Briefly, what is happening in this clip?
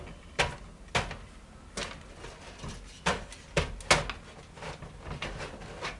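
DVD drive being slid and pushed into a desktop PC case's 5.25-inch drive bay: scattered knocks, clicks and scrapes of the drive against the steel case.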